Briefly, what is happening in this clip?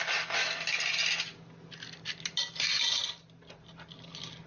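Kitchen handling sounds: rummaging and clattering bursts with sharp clinks of glassware, a jar and utensils as drink ingredients and a measuring spoon are set out on the counter.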